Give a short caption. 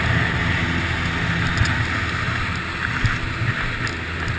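Skis sliding and carving on firm groomed corduroy snow: a steady hiss, with a low wind rumble on the microphone.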